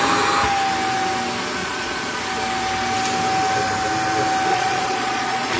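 Shark upright vacuum cleaner running steadily, a motor hum with a high steady whine.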